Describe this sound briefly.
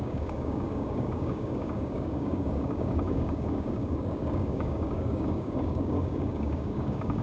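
Car driving on a city street, heard from inside the cabin: a steady low rumble of engine and tyre road noise.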